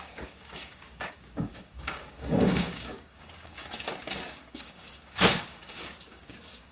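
Handling noise: a plastic basket of clothes packed in clear plastic bags is picked up and moved, with crinkling of the bags and light knocks. One sharper knock comes late on.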